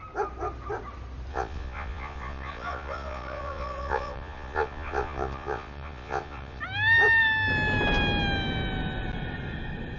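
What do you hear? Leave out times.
A dog barking repeatedly over a low steady rumble.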